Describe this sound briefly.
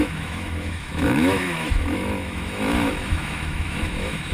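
Motocross dirt bike engine revving up and down as it is ridden through corners and down straights, heard from the rider's helmet camera.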